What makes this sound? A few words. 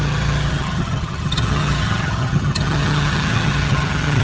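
scooter engine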